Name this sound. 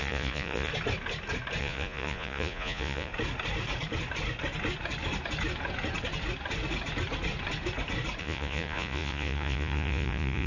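aircraft engine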